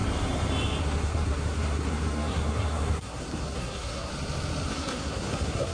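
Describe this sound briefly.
Steady outdoor traffic rumble with a heavy low hum.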